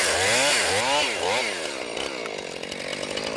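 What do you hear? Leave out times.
Husqvarna two-stroke chainsaw cutting through a pine trunk, its revs rising and falling again and again as the chain bites into the wood and eases off.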